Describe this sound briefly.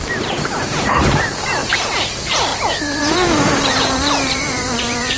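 Riverbank wildlife ambience.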